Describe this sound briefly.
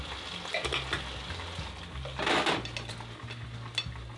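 Kitchen sink clatter.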